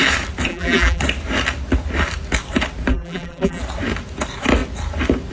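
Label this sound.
frost eating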